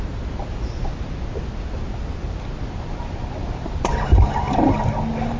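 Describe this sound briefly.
Steady low noise of wind and water around a small fishing boat.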